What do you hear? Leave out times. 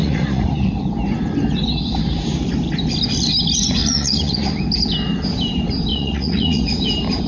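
Small songbirds singing, with runs of short, quickly repeated chirps, over a low rumble that comes and goes.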